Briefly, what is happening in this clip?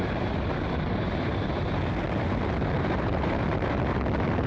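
McDonnell Douglas MD-80's two rear-mounted Pratt & Whitney JT8D turbofans run up to takeoff thrust for the takeoff roll.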